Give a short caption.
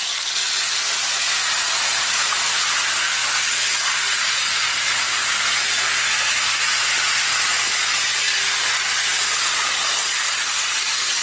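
Cheap model steam locomotive's small electric motor and gearing running at full throttle: a steady, pretty loud hissing whir.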